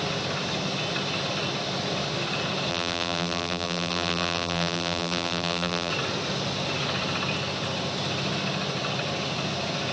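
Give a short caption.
Truck-mounted borewell drilling rig running steadily at a heavy engine note.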